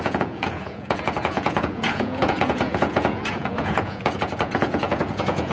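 Two metal spatulas rapidly chopping and tapping on the frozen steel plate of a rolled-ice-cream cold-plate machine: a fast, clattering run of metal-on-metal strikes as the ice cream base is chopped and mixed.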